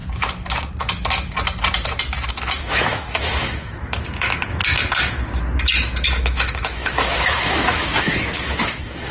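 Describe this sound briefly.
Irregular small clicks and clatters of a carbon-fibre exhaust heat-shield cover and its fasteners being handled and fitted onto its mounting brackets on a motorcycle.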